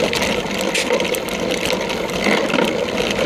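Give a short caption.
Cyclocross bike and its mounted camera rattling and clicking steadily as the bike rolls over bumpy grass.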